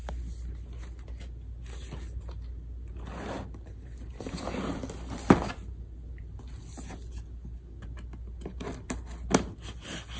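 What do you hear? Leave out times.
Cardboard snack box being opened by hand: tearing, scraping and rustling of cardboard and paper.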